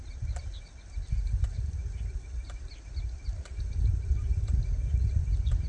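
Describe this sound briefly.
Open-field ambience.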